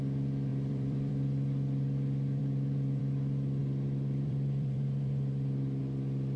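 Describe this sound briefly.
Small plane's engine and propeller heard from inside the cabin in flight: a loud, steady drone holding one pitch.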